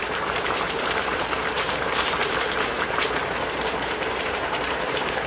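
Canned-mackerel and radish stew boiling steadily in a stainless steel pot: a continuous, even bubbling crackle.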